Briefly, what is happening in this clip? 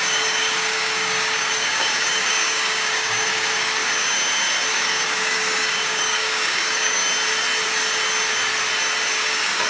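Stick vacuum cleaner running steadily, a constant whine over its rushing air noise, with a few faint light knocks as the head is moved about.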